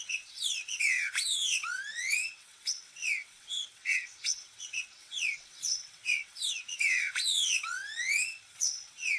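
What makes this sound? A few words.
saltator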